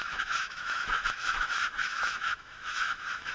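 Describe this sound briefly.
Continuous scraping and rubbing handling noise on an action camera carried by a walking hiker, with many small scratchy knocks and a steady hiss.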